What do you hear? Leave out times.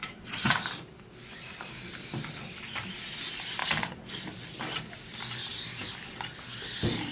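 BlueBird hobby servos driving a small robot's wheels: a steady, high-pitched gear whine that wavers in pitch as the robot moves and climbs a ramp.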